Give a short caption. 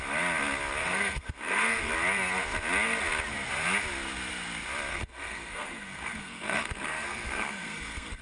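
Motocross dirt bike engine revving hard as it rides.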